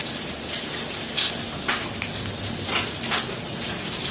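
Bacon frying in a pan on high heat: a steady sizzling hiss with a few sharp crackles and pops.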